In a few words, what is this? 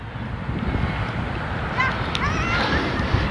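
voices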